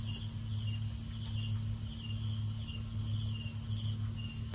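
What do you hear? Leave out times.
Chorus of crickets and other insects chirping steadily in evenly repeating pulses, over a faint steady low hum.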